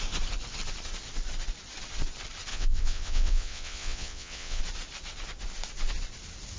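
Textured exfoliating gloves rubbing and brushing over the microphones: a scratchy, rustling texture with soft low thumps where the gloves touch the mics, loudest about three seconds in.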